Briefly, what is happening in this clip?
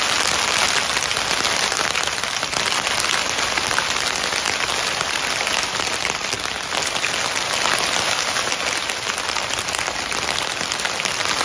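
Rain falling on a tent, heard from inside.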